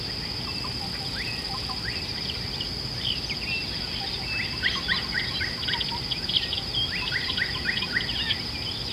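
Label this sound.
birds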